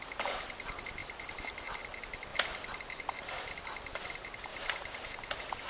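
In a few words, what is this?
EMF meter alarm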